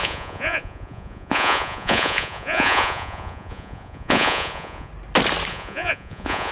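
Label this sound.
gunshot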